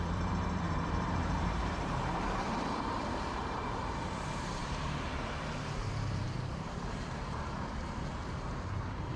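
Road traffic on wet asphalt: a steady hiss of tyres and engines, swelling as a vehicle passes midway.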